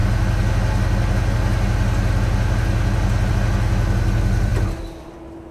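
Remote-control toy excavator running with a steady mechanical hum, which cuts off about five seconds in.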